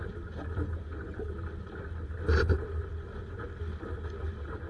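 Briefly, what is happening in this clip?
Steady low rush of wind and water around a Laser sailing dinghy, with two sharp knocks.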